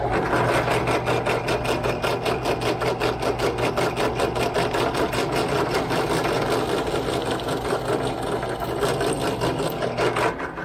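Benchtop drill press running and drilling through a hinge into a wooden rudder pedal: a steady motor hum with a fast, even ticking. The motor stops about ten seconds in, followed by a short hiss.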